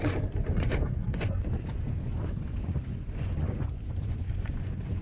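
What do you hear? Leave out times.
Wind buffeting the microphone as a cross-country mountain bike rides fast over a dirt and gravel trail, with tyres crunching on loose ground and the bike rattling over bumps.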